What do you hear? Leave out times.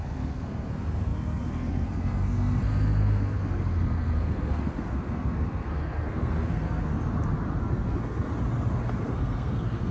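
Road traffic passing close by.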